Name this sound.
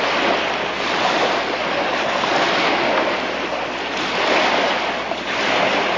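water waves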